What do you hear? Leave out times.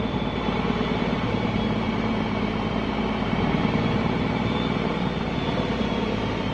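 A fishing boat's engine running steadily, heard from on board, its pitch drifting slightly up and down.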